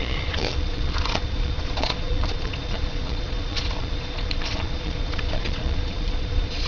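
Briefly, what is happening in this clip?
A cat chewing a piece of raw cucumber.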